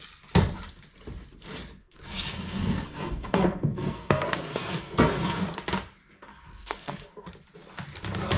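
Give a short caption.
Clattering, knocks and rustling as the plastic casing and tape are pulled off a lithium-ion e-bike battery pack and the bare cell block is handled.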